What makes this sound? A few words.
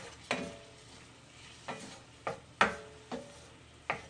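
frying pan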